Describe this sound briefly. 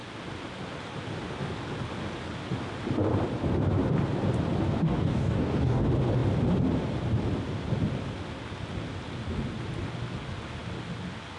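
Thunder rolling in long low rumbles.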